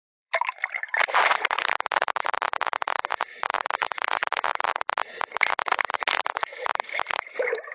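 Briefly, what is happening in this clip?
Sea water gurgling and sloshing over the camera's microphone as it dips under the surface.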